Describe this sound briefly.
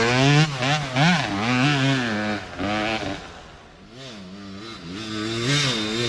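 Youth dirt bike engines revving and shifting as riders pass one after another, the pitch rising and falling with each throttle blip and gear change.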